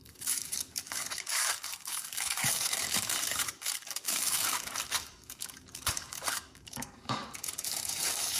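Thin foil chocolate wrapper being peeled open and handled, crinkling and rustling continuously, with a few sharp clicks in the second half. The sound stops abruptly near the end.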